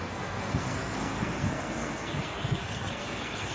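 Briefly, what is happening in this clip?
City street traffic noise: a steady wash of passing cars and engines, with a few short low thuds.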